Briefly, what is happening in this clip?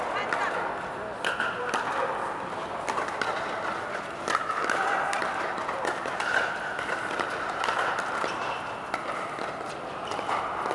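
Pickleball paddles striking plastic balls: sharp pops at irregular intervals from several courts at once, inside a large air-supported dome, over a background of players' voices.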